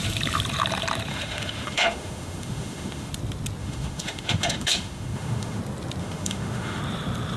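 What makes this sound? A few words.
pouring liquid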